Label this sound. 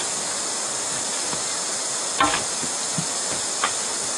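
steam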